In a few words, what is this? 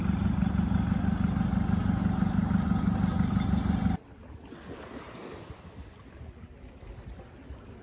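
boat engine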